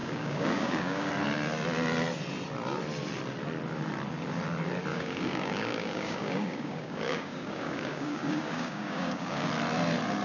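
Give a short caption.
Several motocross bikes racing around a dirt track, their engines revving. The overlapping engine notes rise and fall in pitch as the riders open and close the throttle.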